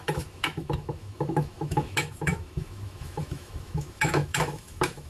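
A utensil scraping and knocking against a stainless steel saucepan as monkfish bones and skin are pushed around in oil. Irregular clicks come several times a second, with louder clusters about two seconds in and again about four seconds in.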